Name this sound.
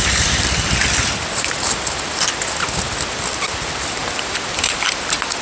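crab trap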